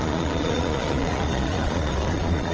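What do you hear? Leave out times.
TGM8 diesel-hydraulic locomotive approaching and passing close with a freight train, its diesel engine running with a steady low drone. A high whine rises slowly in pitch, and the sound grows a little louder as the locomotive comes alongside.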